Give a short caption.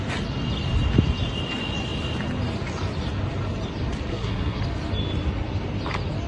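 Steady outdoor background noise, with wind on a phone's microphone, as it is carried along a rubbish-filled riverbank.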